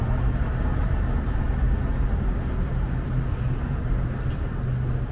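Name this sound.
traffic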